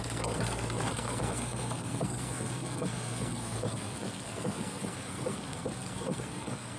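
Heavy rain pattering on a truck's roof and windshield, heard from inside the cab as a steady hiss full of small drop impacts, over a steady low hum from the idling engine.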